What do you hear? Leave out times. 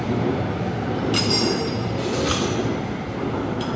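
Stockholm metro train pulling out of the station and running away into the tunnel: a steady rumble echoing along the platform.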